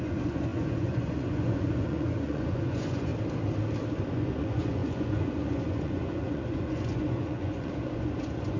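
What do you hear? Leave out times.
Sauce sizzling and bubbling on a hot oval sizzling plate over a gas burner: a steady hiss with occasional sharp pops, over a constant low hum.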